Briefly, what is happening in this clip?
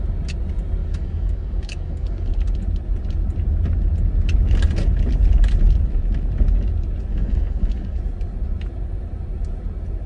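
Car driving on a paved road, heard from inside the cabin: a steady low rumble of tyres and engine.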